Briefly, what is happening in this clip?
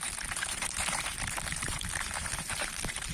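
Fish pieces deep-frying in hot oil in an iron pan over a wood fire: a steady, dense sizzle full of fine crackles.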